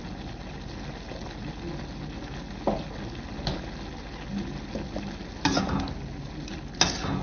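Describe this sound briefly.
Miki noodles cooking in broth in a stainless steel pan, a steady hiss.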